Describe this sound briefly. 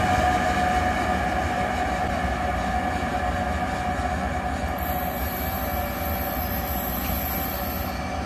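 Metronom double-deck push-pull train, with its class 146 electric locomotive pushing at the rear, rolling away. Its electric traction whine, a steady set of tones over the rolling noise, fades steadily as it recedes.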